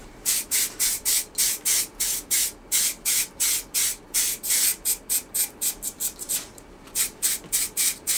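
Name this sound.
spray can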